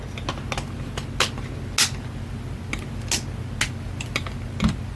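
Plastic LEGO bricks clicking and knocking together as the model is handled and its pieces repositioned: a scatter of sharp, irregular clicks, the loudest about one and a half seconds in.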